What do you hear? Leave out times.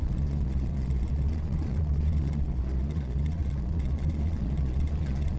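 Motor vehicle on the move.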